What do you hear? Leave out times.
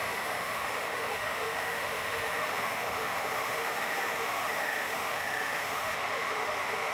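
Large sawmill band saw running and cutting lengthwise through a log.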